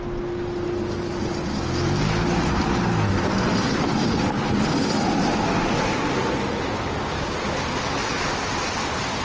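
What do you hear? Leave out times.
Tram running, heard from inside the car.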